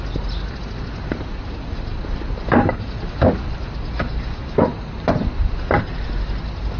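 Split firewood logs knocking against one another as they are handled and set down: about five sharp wooden knocks spread over the second half, the first and the fourth the loudest, with a few faint clicks between.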